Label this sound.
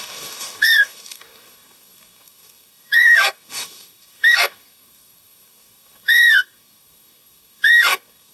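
game call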